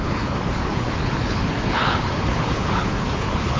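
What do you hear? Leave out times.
Steady rushing wind on the microphone, mixed with the wash of surf.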